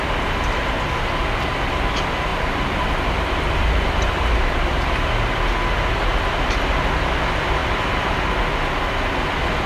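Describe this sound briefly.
Steady background noise of a large indoor hall: a low, uneven rumble with hiss and a faint steady whine, broken only by a few faint ticks.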